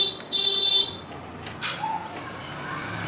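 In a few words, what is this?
vehicle horn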